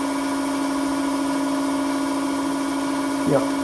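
A 775 brushed DC motor runs at a constant speed with no load, driving a small drilling spindle through a belt, as a steady hum. The spindle turns at about 3,077 rpm, a speed that is pretty well ideal for drilling.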